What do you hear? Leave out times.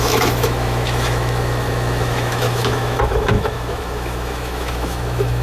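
Steady hum of aquarium equipment with water bubbling.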